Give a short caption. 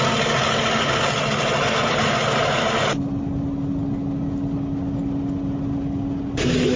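Self-propelled forage harvester chopping standing maize, running steadily under load with a constant hum, with a tractor and forage wagon running alongside.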